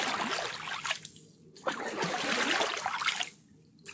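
Water splashing and trickling in three surges, each about a second and a half long, with short lulls between.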